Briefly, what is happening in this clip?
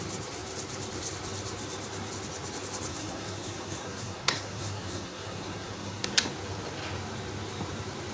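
A small brush scrubbing a printed circuit board wet with thinner, in runs of quick rubbing strokes, cleaning carbon deposits off the board, with scattered light clicks and taps as the board is handled.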